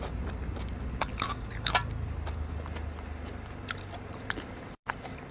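Close-miked chewing of a soft mouthful of larva-like bits, with scattered wet mouth clicks and smacks over a low hum. The sound cuts out briefly about four and a half seconds in.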